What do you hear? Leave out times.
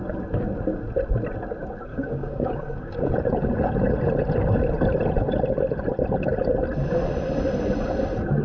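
Underwater sound on a scuba dive: a diver breathing through a regulator, with two long, louder rushes of exhaled bubbles and short, higher hisses of inhalation in between.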